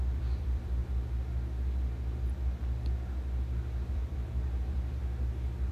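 A steady low rumble with a faint hum, with no clear event on top of it.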